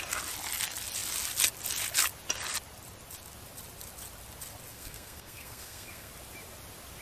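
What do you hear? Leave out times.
Bare hands kneading raw minced meat with spices in a bowl.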